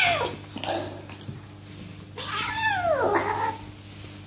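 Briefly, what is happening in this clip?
Two kittens play-fighting on a wooden floor: scuffling, with a few sharp knocks.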